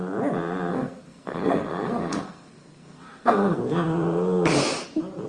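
Cavalier King Charles Spaniel growling playfully in three drawn-out, wavering grumbles with short pauses between them: play growls from a dog asking to play. A brief hiss comes near the end.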